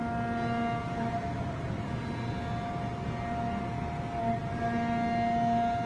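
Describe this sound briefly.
Haas 5-axis CNC mill cutting an aluminum part at high speed.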